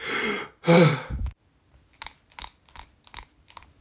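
Two heavy, gasping breaths, then an asthma inhaler being shaken: a run of short rattling clicks, about three a second.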